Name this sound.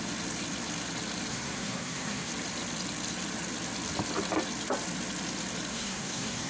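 water tap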